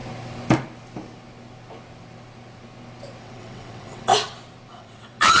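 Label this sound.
woman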